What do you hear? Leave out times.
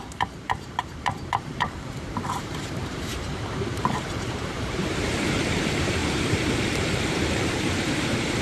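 Steady rushing of stream water.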